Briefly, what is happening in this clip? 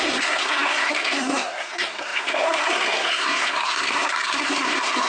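Toilet flushing.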